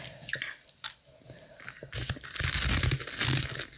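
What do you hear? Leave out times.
Semi-melted ice being bitten and chewed, close up.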